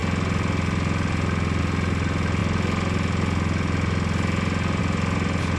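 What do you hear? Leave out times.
An engine running steadily at a constant speed, an even low hum.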